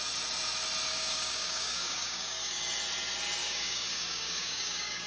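Bandsaw running and ripping a hardwood board set on edge against the fence, a steady hissing whir that eases off near the end.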